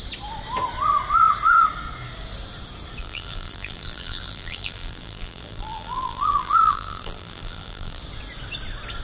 Coomba Park NSW, Australia - Imagine Early Morning
Imagine, Coomba Park. Early morning recording of birds, farm animals and water pump. Recorded on a Zoom H1 stereo recorder.